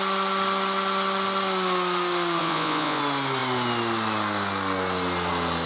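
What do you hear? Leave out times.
Stanley FatMax FME440K 480 W random orbital sander running unloaded in the air.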